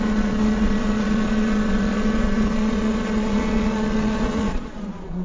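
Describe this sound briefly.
Rally car engine at full throttle heard from inside the cabin, the revs held high and climbing slowly along the straights.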